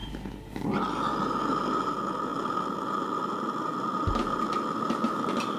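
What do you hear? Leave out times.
Butane gas burner of an Accucraft Ruby #5 live steam locomotive being lit: a few faint clicks.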